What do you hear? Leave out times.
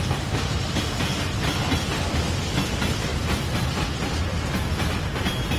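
A freight train of Falns four-axle hopper wagons rolling past: a steady, loud rumble of steel wheels on the rails with a rapid clickety-clack.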